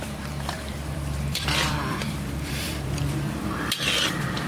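Hot curry being scooped and slopped onto an aluminium serving tray: a serving utensil strikes metal sharply twice, about one and a half seconds in and again near four seconds, each clink followed by a brief wet scrape and splatter. A steady low hum runs underneath.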